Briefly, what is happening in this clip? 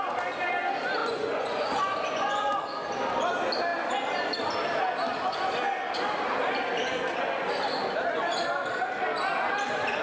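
Basketball game in a gym hall: crowd chatter and shouts.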